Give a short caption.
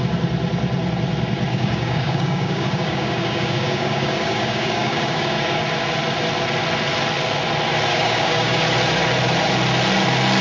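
Grumman F7F Tigercat's twin Pratt & Whitney R-2800 radial piston engines at takeoff power.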